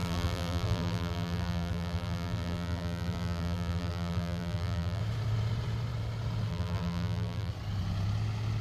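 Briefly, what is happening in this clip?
Diesel engine of a loaded UD Condor dump truck running as the truck drives by on a dirt track.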